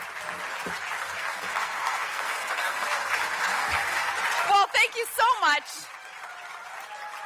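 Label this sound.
applause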